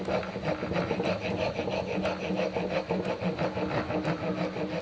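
Wood rasp filing the end of a small wooden block clamped in a vise, a scraping rasp repeated in quick, even back-and-forth strokes.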